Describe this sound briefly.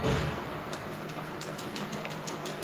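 Silicone pastry brush dabbing melted ghee onto a thin sheet of phyllo dough.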